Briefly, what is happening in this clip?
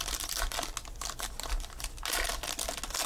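Hands unpacking a box of trading cards: cardboard packaging and a gold foil pack wrapper crinkling and tearing open, with scattered sharp knocks of packaging on the table.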